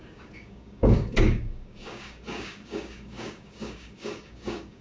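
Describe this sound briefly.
Cat digging and scratching in a litter box.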